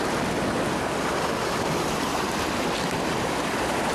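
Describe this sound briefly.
Steady rushing of sea waves washing over a rocky shore, with a few faint clicks now and then.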